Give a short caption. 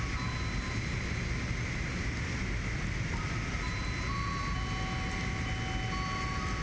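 Container freight train rolling past, a steady roar of wheels on rails.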